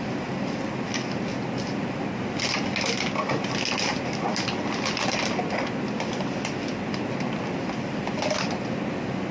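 Small plastic clicks and taps from hands fitting a label roll into an open Xprinter 420B thermal label printer and handling its plastic case: a run of clicks a few seconds in, and one more short burst near the end.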